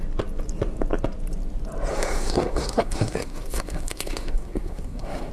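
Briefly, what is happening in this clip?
Close-miked eating of raw shrimp topped with fish roe: biting and chewing, with the crackle of shells being peeled by hand.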